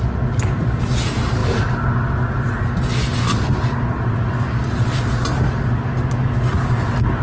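Spatula folding thick carrot-cake batter in a stainless steel bowl: soft, repeated squishing and scraping strokes over a low steady hum, with one sharp knock near the end.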